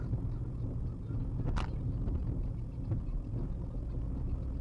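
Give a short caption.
Steady low rumble of road and engine noise inside a Maruti Suzuki WagonR's cabin while it drives along a highway, with three brief sharp clicks or knocks.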